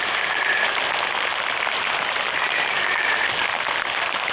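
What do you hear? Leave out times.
Steady, even hiss of water: rain falling and shallow muddy flash-flood runoff rushing over the ground, with scattered sharp drip ticks throughout.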